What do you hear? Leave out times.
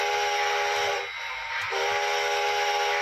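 A model locomotive's onboard sound unit sounds two long, steady whistle blasts.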